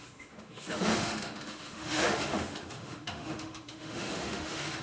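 Metal loaf pans scraping and sliding on an oven's wire rack as they are shifted by hand with a potholder, in a few short scrapes about one, two and four seconds in.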